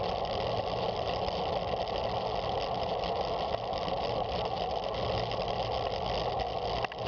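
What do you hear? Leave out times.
Steady rush of wind buffeting a camera mounted on a racing road bike at speed, mixed with tyre noise on the road.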